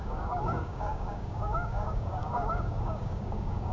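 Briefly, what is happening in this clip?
A flock of geese honking, many short calls overlapping one another without a break.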